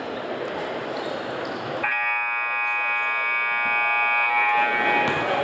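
Gym scoreboard horn giving one long, steady blast of about two and a half seconds, starting about one and a half seconds in, over the chatter of the gym. It calls the teams out of their huddles to start the game.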